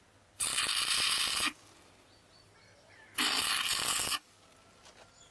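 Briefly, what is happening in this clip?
Stick (MMA) electrode arc welding.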